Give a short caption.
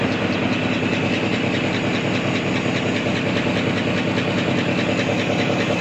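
Two-color printing paper napkin making machine running steadily: a rapid, even rattle of its rollers and folding and cutting mechanism over a steady hum, its tone shifting a few times.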